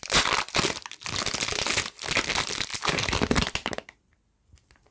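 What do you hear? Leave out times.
Plastic wrapper of a Teo soap bar being torn open and crinkled.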